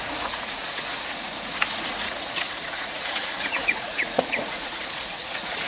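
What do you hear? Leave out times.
Outdoor ambience.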